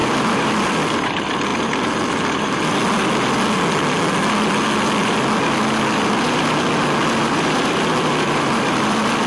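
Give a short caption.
Tamiya Wild Willy 2 RC truck's electric motor and gears whining as it drives, the pitch rising and falling with the throttle, over a steady rushing noise of tyres on asphalt.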